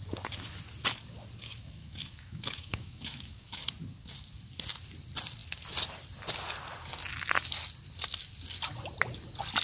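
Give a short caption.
Light water sloshing with scattered small knocks and clicks, as of people moving about in a small boat, over a faint steady high-pitched whine.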